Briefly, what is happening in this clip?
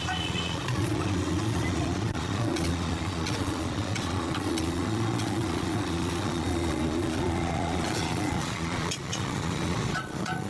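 Street traffic noise.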